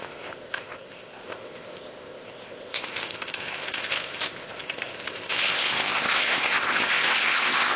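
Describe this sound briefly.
PVC pipe struts knocking and clattering as a geodesic dome is taken apart. Separate sharp clicks come first.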